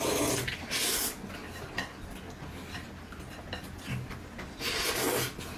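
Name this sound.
eating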